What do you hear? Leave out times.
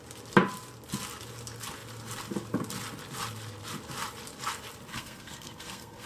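Thin plastic food-prep glove crinkling as a hand tosses sliced cucumbers in a bowl.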